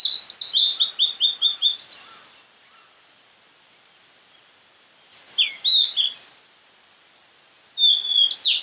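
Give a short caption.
Male blue-and-white flycatcher singing.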